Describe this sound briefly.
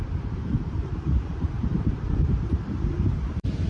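Wind buffeting the microphone with a steady low rumble.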